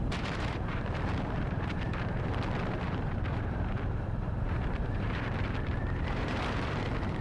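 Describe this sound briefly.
Wind rushing over the microphone of a moving Royal Enfield Hunter 350 motorcycle, a loud, steady rumble, with the bike's single-cylinder engine running underneath.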